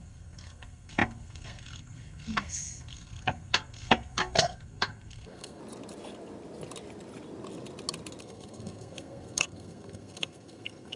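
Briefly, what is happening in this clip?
Ratchet and hand tools clicking against metal as a bolt is turned loose.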